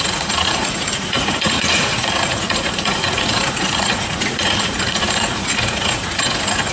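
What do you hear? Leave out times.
Hand-cranked geared drawing machine spinning: its metal gears rattle and click unevenly against a large toothed ring gear while its pens run over the paper.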